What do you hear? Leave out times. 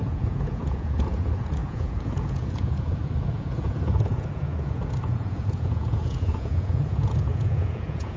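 Low, unsteady rumble of a wheelchair rolling fast downhill over a concrete path, its wheels on the pavement mixed with wind on the microphone.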